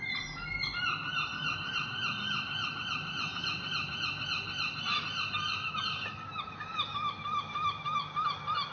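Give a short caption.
Gull calling.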